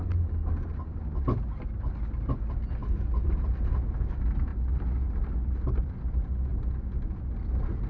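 A vehicle driving over a bumpy dirt road, heard from inside the cab: a steady, deep drone of engine and tyres, with scattered short knocks and rattles as it jolts over the ruts.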